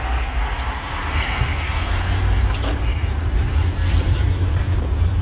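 Car running and rolling slowly, heard from inside the cabin: a steady low rumble with a few light clicks and rattles.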